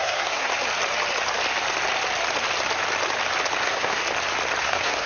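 Seated audience clapping steadily in sustained applause.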